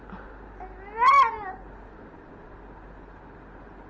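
A toddler's single high, drawn-out whining cry about a second in, rising and then falling in pitch.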